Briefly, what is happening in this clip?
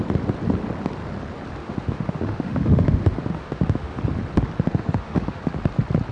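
Heavy rain pouring onto marsh water and the reed nest, a steady hiss crowded with close individual drop impacts.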